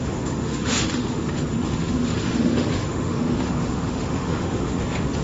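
Close-miked chewing of a mouthful of rice and salmon croquette: soft wet mouth clicks and smacks, one sharper smack about a second in, over a faint steady high-pitched electrical whine.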